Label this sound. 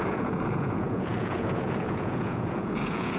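aircraft engine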